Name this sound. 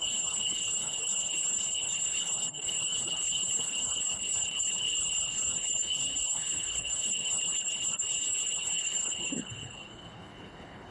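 altar bell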